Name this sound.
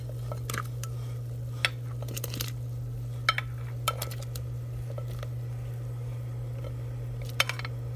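pot and utensils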